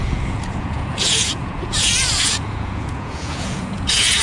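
Fly line zipping through the rod guides in three short rasping pulls while a hooked coho salmon is being played on a fly rod.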